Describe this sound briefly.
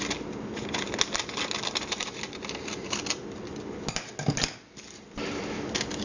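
Small scissors cutting through tracing paper: a fast run of snips and paper rustle.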